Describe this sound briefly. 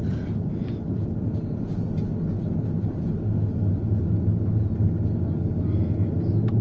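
Cabin noise of an Airbus A330-200 taxiing: a steady rumble and whine from the jet engines.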